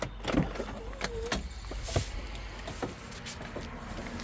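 A pickup truck door being opened and someone getting into the cab: two sharp clunks about a second and a half apart, with handling rustle between.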